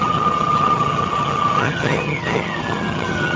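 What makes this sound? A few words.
diesel engine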